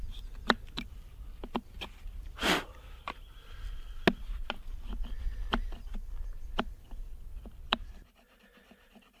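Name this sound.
knife carving wood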